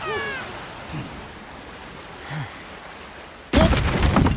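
A brief spoken line, then quiet. About three and a half seconds in, a sudden loud rattling clatter of wooden barrels being shaken from inside starts, mixed with shouting voices.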